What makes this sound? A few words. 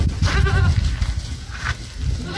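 goat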